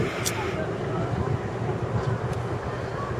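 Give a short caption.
Outdoor ambience.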